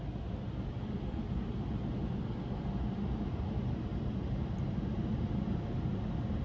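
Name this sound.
car wash dryer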